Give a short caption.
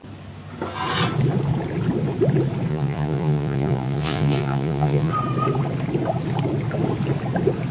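A wooden spatula scrapes and stirs spice powder into curry liquid in a steel pot.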